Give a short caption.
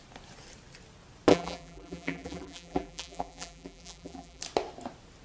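Banana being mashed by hand with a fork.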